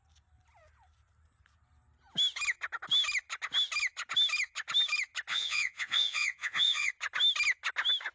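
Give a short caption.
Grey francolin (teetar) calling.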